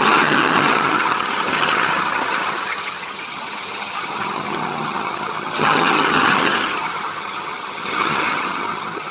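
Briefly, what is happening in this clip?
Small sea waves breaking and washing on the shore.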